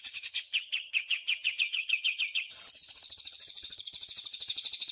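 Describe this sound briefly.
Caged cililin (crested jay) and kapas tembak bulbul calling.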